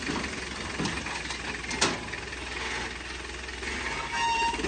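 A 2.2-litre turbo-diesel engine from a 1983 Ford Ranger running at low speed with a steady low rumble and diesel knock, as its picnic-table vehicle rolls down a trailer ramp. A few sharp knocks stand out, the loudest about two seconds in.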